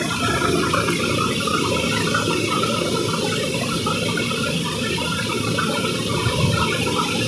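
A spoon stirring raw eggs in a stainless-steel tumbler: steady sloshing of the liquid with small irregular scrapes and taps of the spoon against the metal.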